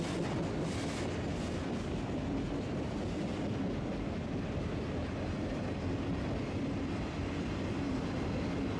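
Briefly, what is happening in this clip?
Freight train cars rolling past: a steady, continuous rumble of steel wheels on rail, unchanged in level throughout.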